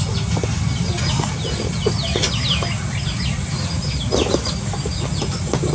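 Birds chirping in many quick, high, falling notes, with a lower call just before the end, over a steady low rumble.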